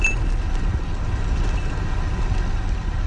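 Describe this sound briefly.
Steady rush of wind and tyre noise from a road bicycle coasting fast downhill.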